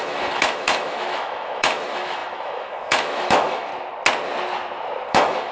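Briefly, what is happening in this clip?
Sig Sauer MPX 9mm pistol firing.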